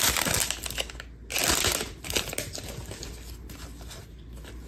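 A trading-card pack's foil wrapper being torn open and crinkled, with loud bursts over the first second, again just before two seconds in, and briefly after. Then the cards are handled with only soft faint rustling.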